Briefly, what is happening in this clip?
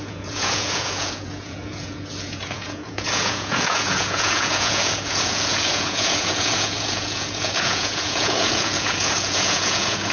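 Plastic parts of a Morgan 3-in-1 vacuum cleaner being handled during assembly: scattered clicks and knocks.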